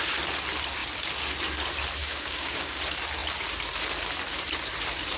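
Light rain falling: a faint, even patter with scattered single drops ticking.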